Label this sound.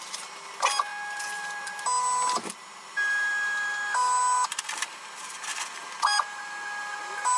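3D printer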